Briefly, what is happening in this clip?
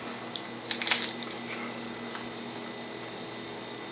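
Bites into a crisp fried corn tostada shell topped with cauliflower and refried beans, crunching.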